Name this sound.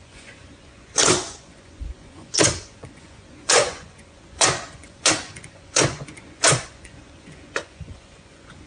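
slime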